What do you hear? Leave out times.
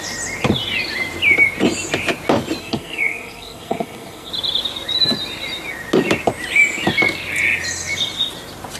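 Birds chirp in the background while metal knocks sound as the model engine is handled and set down on its metal spacer blocks.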